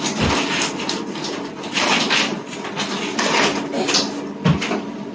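A few scattered light knocks and bumps of household objects being handled and set down, over a faint steady low hum.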